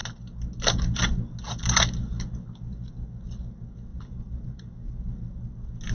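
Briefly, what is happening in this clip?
Clicks, taps and light rattling from a graphics card being handled and turned over in the hands, its plastic shroud and metal bracket knocking.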